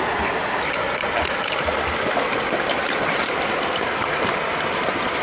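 Several dogs eating from a basket of cooked meat, with scattered short clicks of chewing and smacking over a steady low hiss.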